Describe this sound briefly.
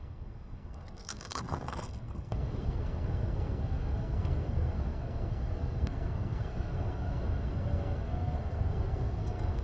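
Saphir Odoriko electric train running, heard inside the carriage.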